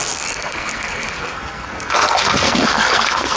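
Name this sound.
fish splashing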